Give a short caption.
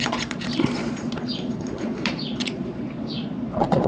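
Close handling noises: rustling and scattered light clicks.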